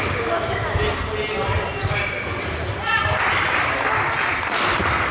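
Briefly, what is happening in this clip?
Indistinct voices echoing in a large sports hall, with scattered sharp knocks of badminton rackets striking shuttlecocks.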